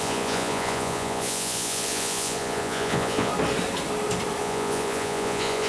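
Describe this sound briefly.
Injection moulding machine cycling a four-cavity three-way stopcock handle mould.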